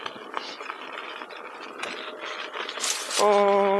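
Electric unicycle rolling on a dirt path, its tyre crunching over gravel with small clicks. Near the end comes a loud, steady buzzing horn tone lasting under a second, sounded as the rider comes up on people ahead.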